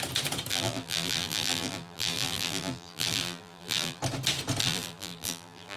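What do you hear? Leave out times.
Typewriter keys struck in fast runs of strikes, with short pauses between the runs.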